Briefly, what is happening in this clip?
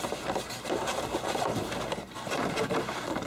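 White posterboard being handled and folded along its creases: irregular rustling and crinkling of stiff paper, with a few sharper crackles.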